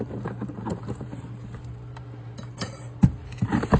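Cardboard box and loose kit parts (rubber fuel hose, cables) rustling and knocking as they are lifted out and the box flap is moved, with a few sharper knocks near the end over a steady low hum.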